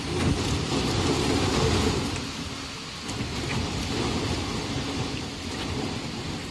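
Roar of severe thunderstorm winds gusting through desert brush and power lines, with the wind buffeting the microphone in a deep, uneven rumble. The gusts swell about half a second in and ease briefly around three seconds in.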